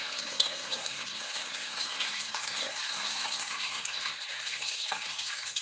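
Water running into a kitchen sink and down the drain, a steady splashing hiss that cuts off abruptly at the very end.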